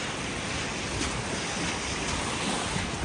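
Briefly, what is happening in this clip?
Sea waves washing onto a sandy beach, a steady surf noise, with wind buffeting the microphone.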